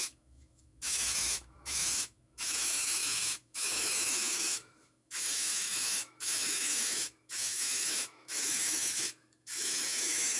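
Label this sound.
spray can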